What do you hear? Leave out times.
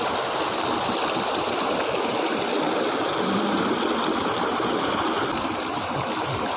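A flock of sheep and pashmina goats walking over stony ground: a steady rustle and patter of many hooves on loose rock.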